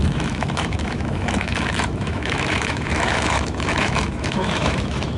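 White packaging crinkling irregularly as it is handled and pulled open by hand.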